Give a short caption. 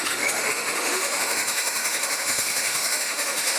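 Chain-link fence weaving machine running.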